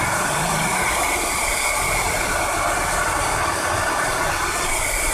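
Handheld pet blower dryer running steadily, a constant rush of air blown onto a small dog's damp coat.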